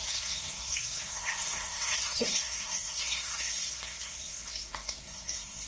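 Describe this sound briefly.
Battered tofu and mushroom pieces deep-frying in a pan of hot oil: a steady sizzle with scattered small pops and crackles.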